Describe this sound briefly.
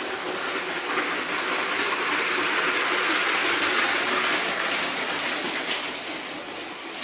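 Motorized Bluebrixx Koploper clip-brick model train running over plastic track: a steady rattling rush of its wheels on the rails.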